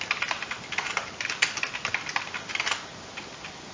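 Typing on a computer keyboard: a quick run of keystrokes, as when entering a password, that thins to a few isolated clicks about three seconds in.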